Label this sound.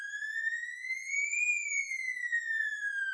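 fire alarm siren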